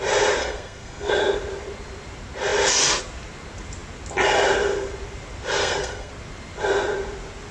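A man breathing hard, faint, in six breaths about a second apart with a sharper one about two and a half seconds in: catching his breath after a strenuous exercise set.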